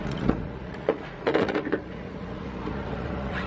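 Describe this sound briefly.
Steady low hum of the Toyota RAV4 idling.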